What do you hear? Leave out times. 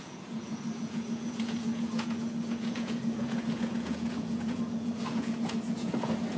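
Vintage streetcar pulling away from a stop.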